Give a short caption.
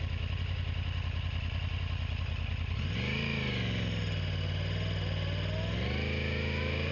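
Yamaha R1 sport bike's inline-four engine under way, heard with wind and road noise.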